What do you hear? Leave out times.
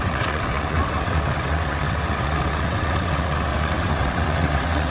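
Lifted pickup truck's engine idling steadily with a low, even hum.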